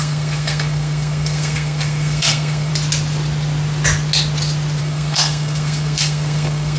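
Short, sharp scratches of a paper match being struck against a matchbook, about eight strokes at uneven intervals, the loudest about a third of the way in and just past halfway, over a steady low hum.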